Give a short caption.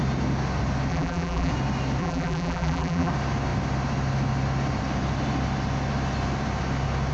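Water taxi's engine running steadily under way: a constant low hum with an even hiss over it.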